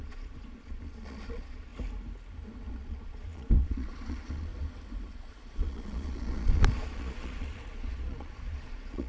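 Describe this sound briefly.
River water rushing and splashing around an inflatable tandem kayak running through fast, broken water, with paddle splashes and wind buffeting the microphone. A few sharp thumps stand out.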